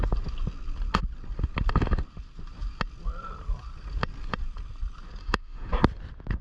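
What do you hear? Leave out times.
Clatter of a loose GoPro mount on a mountain bike descending a dirt trail.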